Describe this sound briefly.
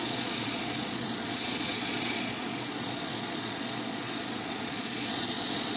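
Cabbing machine running, its wheels spinning as a tiger eye cabochon is held against the cerium polishing wheel, giving a steady hiss.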